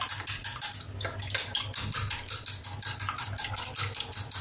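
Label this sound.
whisk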